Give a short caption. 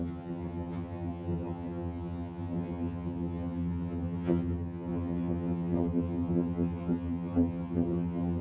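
Passenger train running at speed, heard from inside a coach.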